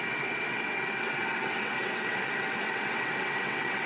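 Electric mixer running steadily at speed with a constant whine, churning ice cream base as liquid nitrogen freezes it to a whipped-cream texture.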